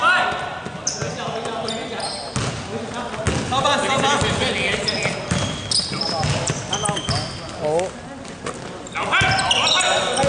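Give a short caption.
Basketball dribbled on a hardwood court in a large indoor sports hall, with players' voices calling and shouting on and off throughout.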